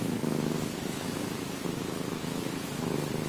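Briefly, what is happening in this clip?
F1 Savannah cat purring steadily and faintly while being petted, a sign of contentment.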